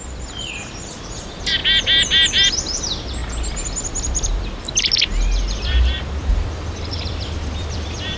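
Several songbirds singing over one another, with high thin trills and chirps and a loud run of quick repeated notes about one and a half seconds in.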